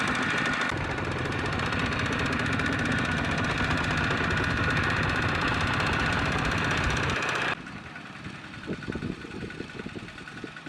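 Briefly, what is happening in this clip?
Two-wheel walking tractor's single-cylinder diesel engine running under load with a fast, even chug while it hauls a trailer of rice sacks.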